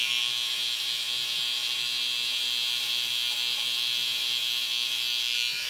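Cordless T-blade hair trimmer running with a steady electric buzz as its blade cuts along the hairline around the ear. A brighter hiss comes in just after the start and eases about five and a half seconds in.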